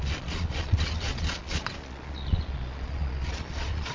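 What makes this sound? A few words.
hand saw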